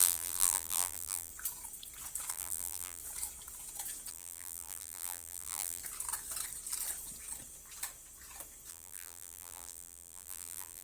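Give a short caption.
A dog crunching and chewing food, in spells of crisp crunches with short pauses between.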